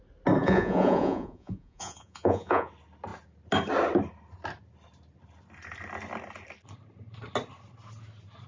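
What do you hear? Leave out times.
Kitchen clatter of tea being made: a ceramic mug, a spoon and other items knocked and set down on a wooden worktop, with short rustles. The sounds come in scattered bursts.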